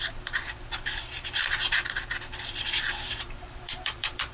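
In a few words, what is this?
eyeshadow scraping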